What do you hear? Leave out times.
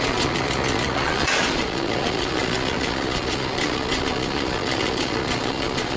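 Drill press running, its twist drill cutting into quarter-inch steel angle iron held by hand on the table, a steady machine hum with the grind of the bit in the steel.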